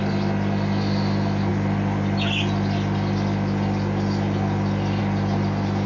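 Steady low hum of running aquarium equipment, with a brief high chirp about two seconds in.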